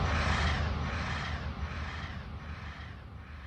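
A crow-caw-like sound in a trap track's outro, repeating evenly about twice a second over a low bass, the whole fading out steadily.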